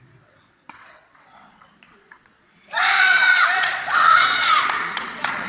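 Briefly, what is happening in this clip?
A quiet spell with a few faint taps.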